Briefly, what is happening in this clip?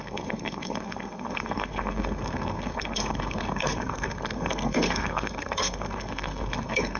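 A pot of curry simmering with a steady bubbling hiss.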